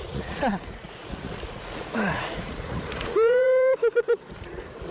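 Sea waves washing on the shore and wind on the microphone. About three seconds in comes a loud held cry from a man, then three short yelps at the same pitch.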